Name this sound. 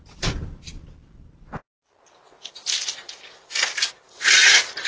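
door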